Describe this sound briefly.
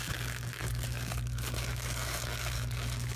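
Clear plastic bag and white foam packing crinkling and rustling in irregular bursts as they are handled and pulled out of boots, with small clicks and taps. A low steady hum runs underneath.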